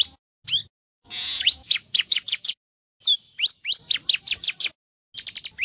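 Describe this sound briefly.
Common tailorbird singing.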